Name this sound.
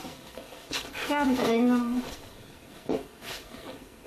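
cosmetic container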